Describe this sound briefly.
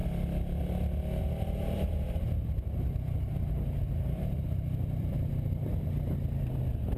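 Motorcycle engine running under way, recorded from a camera on the bike, with its pitch climbing and falling back several times as the rider accelerates and eases off through the bends, over a steady rush of wind.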